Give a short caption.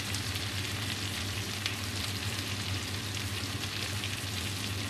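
Fried potatoes with mushrooms and bacon sizzling steadily in hot oil in a frying pan, over a low steady hum.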